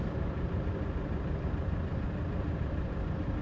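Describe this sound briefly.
A vehicle engine idling steadily, a continuous low rumble with faint steady hums above it.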